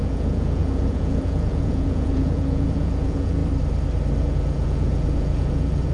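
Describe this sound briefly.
Diesel locomotive engine running steadily while the locomotive rolls along the track, heard close beside its exhaust stack.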